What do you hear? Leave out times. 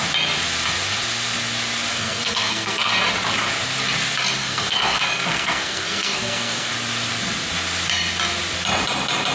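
Diced onion and cilantro sizzling steadily in oil in a stainless steel frying pan.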